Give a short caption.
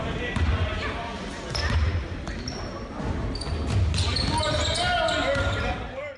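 Basketball game sound in a gym.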